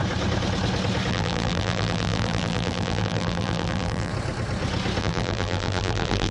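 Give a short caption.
Articulated mini tractor's engine running steadily up close under the rider, with a rapid, even clatter of firing strokes as the tractor drives slowly along a road.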